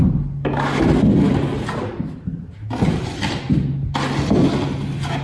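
A 6-inch steel taping knife scraping joint compound, heard as irregular scrapes and knocks as it is loaded off a mud pan and wiped into a ceiling corner.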